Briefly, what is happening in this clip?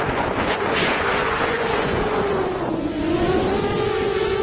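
Electric motors of an FPV drone whining steadily, picked up by the onboard GoPro, with gusts of wind rushing over the microphone.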